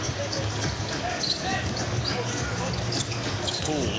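A basketball being dribbled on a hardwood arena court during live play, over the steady hum of an arena crowd.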